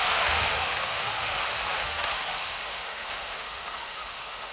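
Rumble of a reinforced-concrete high-rise collapsing in an explosives implosion, dying away as the debris settles: a dense, noisy roar that fades steadily over a few seconds.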